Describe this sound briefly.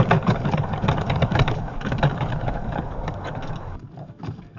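Equipment being handled and moved on foot over dry ground.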